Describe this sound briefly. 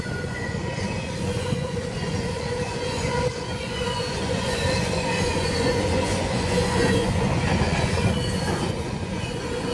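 Cars of a CSX garbage freight train rolling steadily past a grade crossing, the steel wheels squealing against the rail over a continuous rumble.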